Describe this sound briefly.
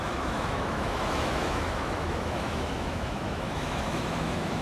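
Wind buffeting the microphone over choppy open water, a steady rushing noise.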